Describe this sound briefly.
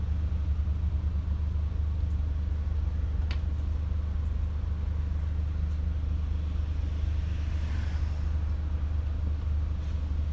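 Scania Omnidekka double-decker bus's diesel engine idling steadily in traffic, heard from inside on the upper deck.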